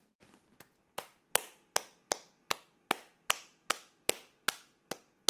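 One person clapping slowly and evenly, about two and a half claps a second, starting about half a second in.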